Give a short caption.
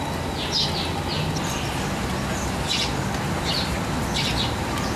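Small birds chirping in short, high calls.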